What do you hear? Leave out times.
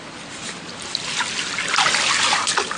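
A hooked fish splashing in shallow water as it is drawn into a landing net.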